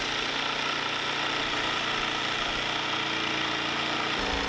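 Corded electric jigsaw running steadily as it saws through a wooden board, a buzzing motor with the blade rasping in the wood; a lower rumble comes in near the end.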